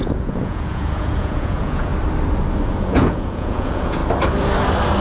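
Bonnet of a Perodua Myvi being opened: a sharp clack near the start, a louder clunk about three seconds in and a smaller knock a second later, as the release and latch are worked. A steady low engine rumble runs underneath.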